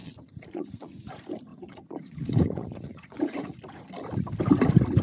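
Uneven low rumbling and sloshing of water around a small fishing boat, swelling about two and a half seconds in and loudest near the end.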